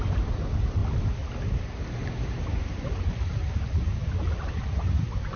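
Steady rush of water from a small waterfall on a beck, with wind rumbling on the microphone.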